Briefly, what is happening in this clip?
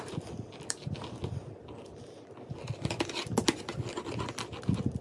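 Plastic toy rolling pin rolling a lump of Play-Doh flat on a metal tray, with soft rubbing and scattered light clicks and knocks as the pin and hands touch the tray.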